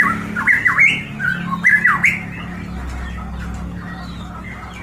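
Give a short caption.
Caged pitohui (cucak emas papua) calling in rapid runs of short, loud, up-and-down whistled notes.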